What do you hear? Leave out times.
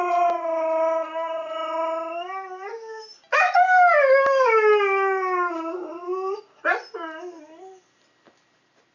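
A Siberian husky howling and 'singing' in about seven long, wavering calls with short breaks between them, most sliding down in pitch as they end.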